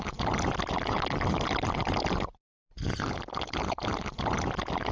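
Aquarium water bubbling and splashing, with a dense crackle of small bubbles and water movement. The sound cuts out completely for a moment about two and a half seconds in, then resumes.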